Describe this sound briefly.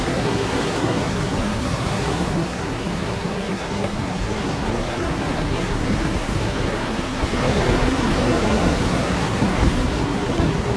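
Ocean surf breaking and washing ashore in a continuous rushing wash, with wind buffeting the microphone in uneven low rumbles and a faint steady low hum underneath.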